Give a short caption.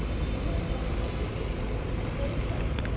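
Steady high-pitched chirring of insects.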